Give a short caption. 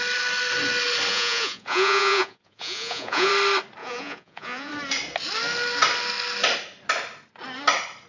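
Electric gear motors of a WLtoys 16800 RC toy excavator whining in short bursts, starting and stopping over and over as the boom, arm and bucket move.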